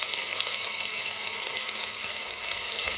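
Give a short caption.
Stick-welding arc of a Chem-Weld 7100 rutile-basic electrode (2.5 mm) burning steadily with a continuous crackling sizzle, struck and run through oily sludge on contaminated steel. The arc holds stable along the run.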